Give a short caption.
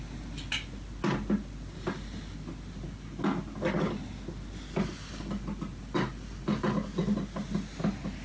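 Irregular light clicks and knocks in a room.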